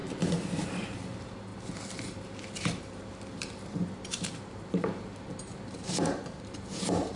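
Chef's knife cutting an onion into wedges on a wooden chopping board: about five sharp knocks of the blade hitting the wood, irregularly spaced a second or two apart, with fainter taps between.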